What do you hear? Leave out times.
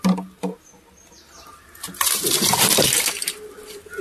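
Handling a caught snakehead in a fibreglass boat while the frog lure is unhooked: a string of short clicks and hollow knocks on the hull.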